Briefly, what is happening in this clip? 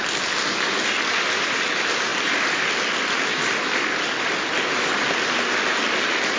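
Audience applause that breaks out as the last piano chord ends and keeps up at an even level.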